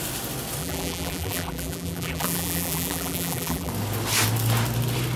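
Pancake batter frying in a hot pan with a steady sizzle over a low hum. Twice a pancake is turned with a spatula, a short scrape and slap, about halfway through and again near the end.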